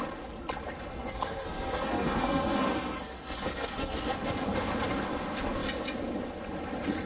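Shallow surf washing around the legs, with a long-handled metal sand scoop being driven into the wet sand under the water, giving a few short scraping and rattling sounds.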